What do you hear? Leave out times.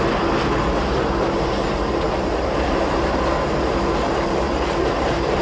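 Inside a Gornergrat Bahn electric rack-railway car climbing uphill: steady running noise of the train, with a constant hum and a faint high whine over the clatter of the wheels.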